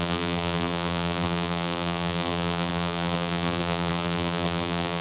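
Waterfall pouring steadily: an even, unbroken rush of falling water.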